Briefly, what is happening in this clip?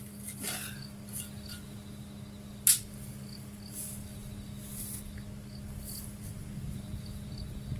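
An insect, cricket-like, chirping in short high repeated calls over a steady low hum.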